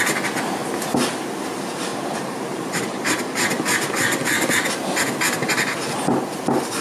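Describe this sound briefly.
Graphite pencil (3B) hatching on drawing paper: a steady run of quick, short scratchy strokes, with a few sharper ticks of the pencil against the paper.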